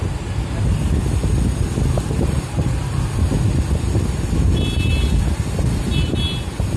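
Continuous low rumbling background noise, with two short high-pitched tones about four and a half and six and a half seconds in.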